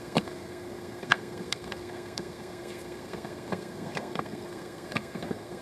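Light clicks and taps of glass cruets and a metal chalice being handled at the altar, the two sharpest about two-thirds of a second and a second in, over a steady faint hum.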